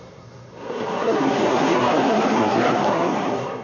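Audience applauding. The applause starts under a second in and builds to a steady level.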